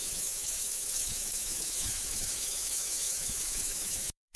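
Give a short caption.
Steady rain falling: an even hiss with scattered heavier drops pattering.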